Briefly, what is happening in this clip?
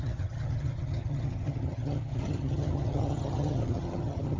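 Dirt late model race car's Chevrolet 604 crate V8 running loud as the car drives around on grass.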